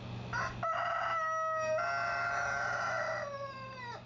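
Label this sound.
rooster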